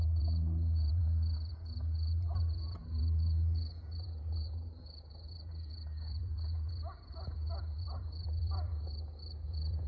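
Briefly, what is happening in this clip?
Insects chirping steadily in a fast, high, pulsing trill throughout.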